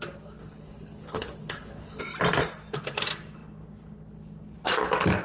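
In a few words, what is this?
motherboard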